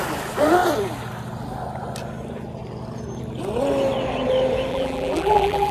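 Pro Boat Blackjack 24 RC catamaran's Turnigy 3665 2100kV brushless motor whining as the boat runs on 4S during an easy warm-up pass. The whine changes pitch with the throttle, drops away for a couple of seconds after about half a second in, then comes back steady.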